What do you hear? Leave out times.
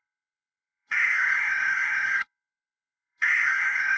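A brief burst of static.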